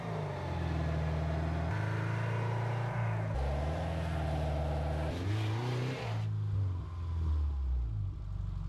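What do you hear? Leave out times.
Subaru engine revving up and down repeatedly under load on a steep offroad climb, its pitch rising and falling again and again.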